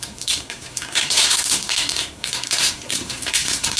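Plastic wrapper of a trading-card pack crinkling and crackling in irregular bursts as hands work it open.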